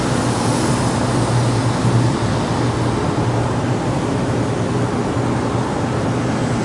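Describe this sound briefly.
Industrial exhaust fan running steadily: an even rush of moving air over a constant low hum.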